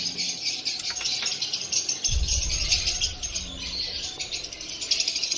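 Many caged lovebirds chirping and chattering at once, a dense, continuous high-pitched twitter. A brief low rumble comes in about two and a half seconds in.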